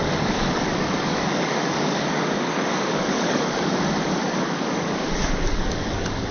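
Ocean surf breaking below a pier, a steady rushing wash of waves, swelling briefly about five seconds in, with a few faint clicks near the end.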